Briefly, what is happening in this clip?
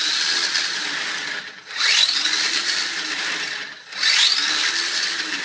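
Electric drive motor and gears of a cheap hobby RC car, run through its speed controller, spinning with a steady whine.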